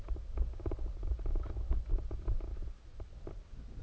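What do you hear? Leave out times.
Mountain bike rolling fast down a rocky dirt singletrack: a constant low rumble of tyres on dirt, with frequent quick knocks and clicks as the bike rattles over rocks and ruts. The sound is muffled, as recorded by a defective GoPro.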